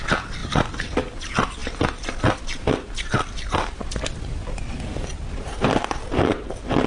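Crushed ice being bitten and crunched in the mouth: sharp crunches at about two to three a second, with a pause of about two seconds just past the middle before the crunching resumes.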